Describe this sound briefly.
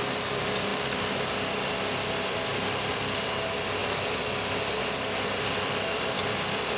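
Vermeer SC352 stump grinder running at a steady, unchanging engine pitch while its cutter wheel grinds into a tree stump and sprays wood chips.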